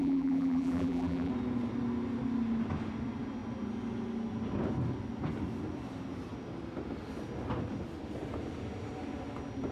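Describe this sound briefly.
Running sound inside a JR Kyushu 103-series motor car: the MT55 traction motors' whine and gear hum slide slowly down in pitch and grow gradually quieter as the train slows, over a steady rumble of wheels on rail.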